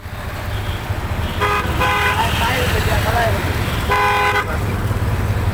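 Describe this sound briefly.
Busy street traffic: a steady low rumble of engines and tyres.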